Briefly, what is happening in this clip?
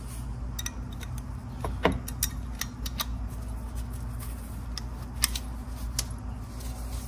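Scattered small metallic clicks and taps from hand tools working a spark plug in the engine bay, irregularly spaced.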